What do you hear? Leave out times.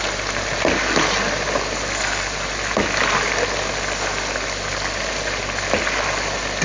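Meat pieces deep-frying in hot oil in a pot, a steady sizzle, with sharp clicks now and then as a metal slotted spoon stirs them and knocks against the pot.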